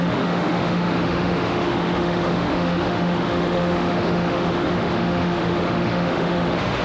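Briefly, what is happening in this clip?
Steady drone of the Consolidated PBY-5A Catalina's two Pratt & Whitney R-1830 Twin Wasp radial engines, heard loud inside the cabin in flight.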